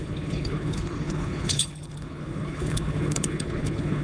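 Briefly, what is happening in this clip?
Water splashing and sloshing around someone wading through a flooded ditch, with many sharp clinks and ticks. Under it runs the steady low hum of the rollback tow truck's engine.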